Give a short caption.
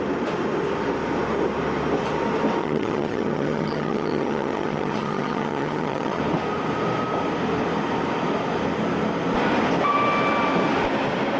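Passenger train running on the line into Preston, heard from the front window behind the driver's cab.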